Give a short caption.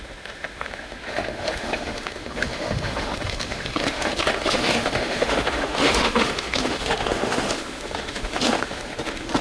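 Mountain bike (a Specialized Enduro Elite 29) riding fast down a dry dirt and gravel singletrack: knobby tyres crunching and skittering over loose dirt, with a steady stream of rattles and knocks from the bike over roots and rocks.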